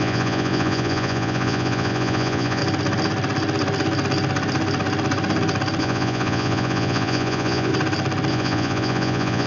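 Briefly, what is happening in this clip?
Home-movie film projector running: a steady, fast mechanical rattle with constant tones over it.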